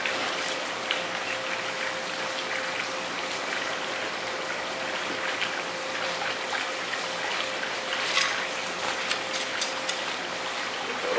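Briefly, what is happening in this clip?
Busy fish market ambience: a steady hiss like running water, with scattered clicks and knocks, faint voices and a steady hum underneath.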